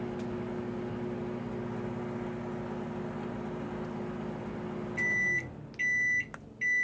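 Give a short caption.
Magic Chef microwave oven running with a steady hum.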